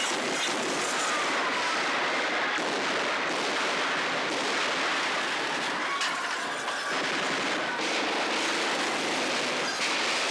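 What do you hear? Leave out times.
Sustained automatic gunfire from a film shootout, a dense unbroken clatter of shots and bullet impacts, with people screaming over it now and then.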